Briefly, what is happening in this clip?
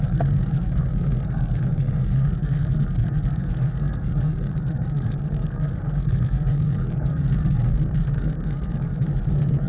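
Wind rush and road noise on a bicycle-mounted camera while riding a road bike at race pace: a steady low rumble that swells a little now and then.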